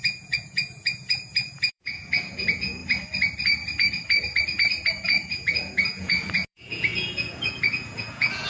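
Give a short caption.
Palm squirrel calling.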